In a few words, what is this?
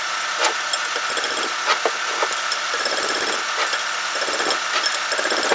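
hammer and chisel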